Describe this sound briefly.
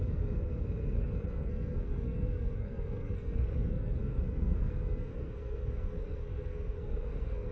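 Xiaomi Mi Scooter Pro 2 electric scooter riding along asphalt: a low rumble of wind and tyres on the road.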